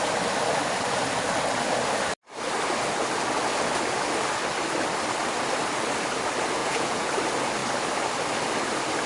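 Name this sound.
stream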